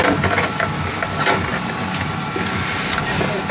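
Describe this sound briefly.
A few scattered clicks and knocks of metal parts being handled, over a low steady hiss.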